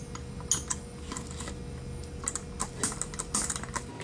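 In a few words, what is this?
car jack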